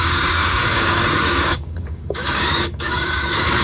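Cordless drill with a quarter-inch bit boring a pilot hole up into a van's bare metal underbody. It runs steadily, stops just before the halfway point, then starts again with a brief pause soon after.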